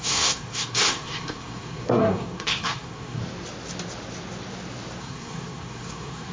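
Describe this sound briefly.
Short hissing bursts of aerosol carburetor cleaner being sprayed onto small carburetor parts.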